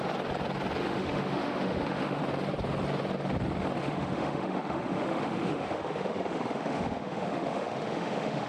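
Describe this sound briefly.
Boeing AH-64 Apache twin-turboshaft attack helicopters hovering low and settling to land, with steady rotor and turbine noise.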